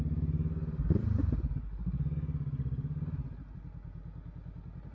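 Honda CB500X's parallel-twin engine running as the motorcycle rolls slowly on a dirt track. About three and a half seconds in, it eases off to a quieter, lower note.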